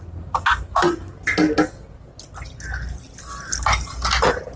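Water poured from a bowl into a metal pot holding a whole chicken, heard as several short, separate splashes and drips. It is the water going in to boil the chicken for stock.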